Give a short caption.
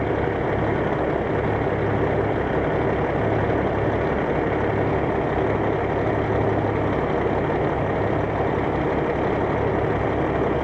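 Diesel engines of semi trucks pulling livestock trailers, running steadily at low speed or idle.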